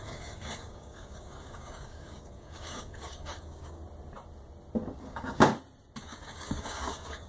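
A white foam packing insert is handled and lifted off a laser-cut wooden frame, making rustling and scraping with scattered light knocks. The sharpest knock comes about five and a half seconds in.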